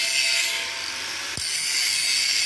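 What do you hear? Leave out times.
Handheld corded angle grinder grinding a steel frame: a loud, hissing rasp of the disc on the metal that swells and eases repeatedly, with the motor's faint whine underneath.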